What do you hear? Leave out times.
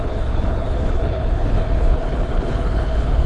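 Motorcycle riding at a steady speed: a continuous engine drone mixed with wind noise rushing over the microphone, unchanging throughout.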